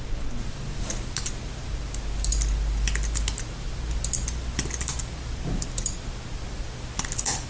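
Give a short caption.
Computer keyboard keys and mouse buttons clicking in scattered, irregular strokes, over a low steady hum.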